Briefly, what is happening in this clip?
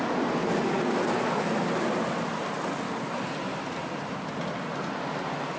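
A road vehicle passing close by.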